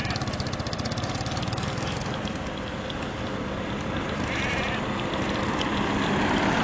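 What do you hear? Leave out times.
Road traffic.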